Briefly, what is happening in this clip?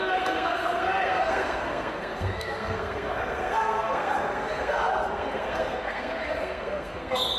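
Many voices of players and onlookers talking and calling out, echoing in a gymnasium hall.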